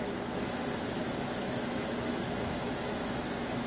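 Steady mechanical hum with an even hiss, unchanging throughout, with a faint low steady tone underneath.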